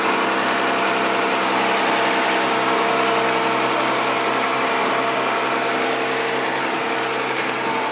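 An engine running steadily at idle, with a loud, even rushing noise over it.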